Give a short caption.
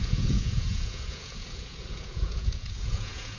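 Rump steak sizzling on the wire rack of a charcoal grill: a steady hiss over a low, uneven rumble.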